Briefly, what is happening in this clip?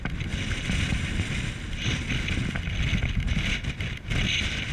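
Ferry under way, a steady low rumble from the ship with wind buffeting and crackling on the camera's microphone.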